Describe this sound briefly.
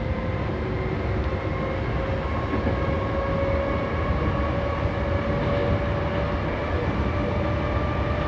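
Sanyo Electric Railway train heard from inside the front car, gaining speed: the electric traction drive whines in a few tones that climb slowly and evenly in pitch over a steady rumble of wheels on rail.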